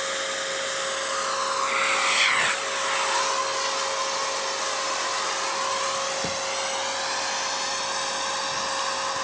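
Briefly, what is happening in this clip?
Vacuum cleaner running steadily with a constant whine, its narrow nozzle drawn over a cat's fur; the rushing air keeps shifting in pitch as the nozzle is pressed into and lifted off the coat.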